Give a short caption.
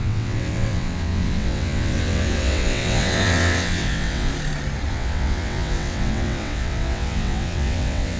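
Road traffic: a steady low rumble with several cars passing on wet pavement, each swelling and fading.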